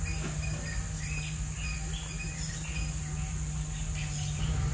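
Outdoor background of insects keeping up a steady high-pitched drone, with short bird chirps repeating at intervals, over a low steady hum.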